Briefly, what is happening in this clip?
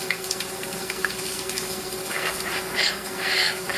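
Haas ST30 CNC lathe cutting under its Chip Blaster 3000 psi high-pressure coolant: a steady hum from the machine and coolant pump under the rush of the spraying coolant jet.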